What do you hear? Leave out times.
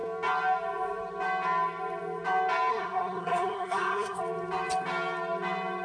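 Church bells ringing.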